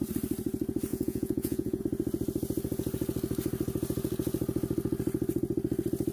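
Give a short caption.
Engine of a 125 cc geared ATV running steadily, an even pulsing note that holds the same speed with no revving.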